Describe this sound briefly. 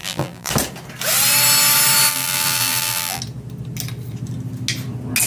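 Cordless drill/driver backing out a screw from a small-engine's low-oil safety switch.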